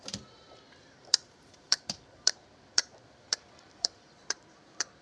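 An Aseel rooster's beak pecking on a hard plastic surface: a run of about ten sharp clicks, roughly two a second.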